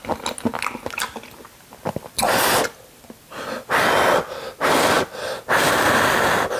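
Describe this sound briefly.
A person eating ramyun noodles, slurping and chewing close to the mic, with chopsticks clicking on the aluminium pot lid. Several long, loud slurps stand out among the small clicks and mouth sounds.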